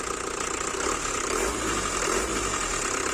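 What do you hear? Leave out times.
Diesel truck engine running with an inline injection pump, mostly at a steady idle.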